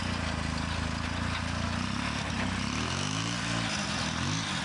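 The small engine of a 1969 Roof Palomino lawn-mower mini jeep, running on its first test drive. It holds a steady speed at first, then from about two seconds in its pitch rises and falls again and again as the engine speed changes.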